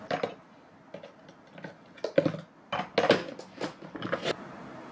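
Shaved ice and its plastic container being handled: a string of short crunchy scrapes and taps at irregular intervals, busiest in the middle.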